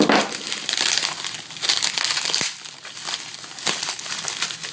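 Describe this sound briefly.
Plastic bubble wrap crinkling and rustling as it is handled and pulled off a folding knife.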